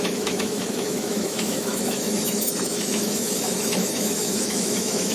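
Steady hum and hiss of a tour boat's machinery, heard inside its passenger cabin, with a few light clicks near the start.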